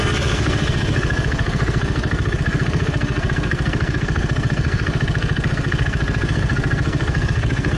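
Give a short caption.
Motorcycle engine idling steadily at a standstill, picked up close by a helmet-mounted microphone.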